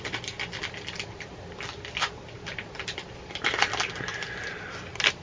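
Small cardboard mystery pin box and its packaging being opened by hand: a run of light clicks and crinkles, busiest about three and a half seconds in, with one sharper click near the end.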